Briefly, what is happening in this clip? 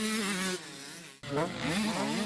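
KTM SX two-stroke motocross bike engine revving hard, its pitch climbing and falling repeatedly as the throttle opens and closes. The sound breaks off abruptly a few times and picks up again.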